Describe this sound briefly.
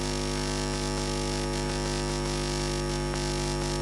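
Steady electrical mains hum: a low buzz of evenly spaced tones that holds unchanged throughout.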